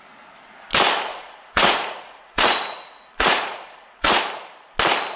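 Six shots from a Smith & Wesson Model 10-6 .38 Special revolver, fired with light loads at an even pace a little under a second apart, starting about half a second in. Each shot is a sharp crack followed by a brief echo.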